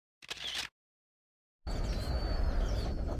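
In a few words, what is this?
birds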